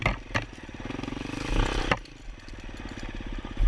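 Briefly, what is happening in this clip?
Off-road dirt bike engine revving up and down as it works along a tight, rough trail, with many sharp knocks and clattering rattles from the bike hitting bumps and brush.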